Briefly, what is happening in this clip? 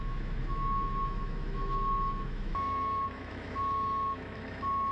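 JCB Super Agri 532-70 telehandler's diesel engine running as the machine moves off.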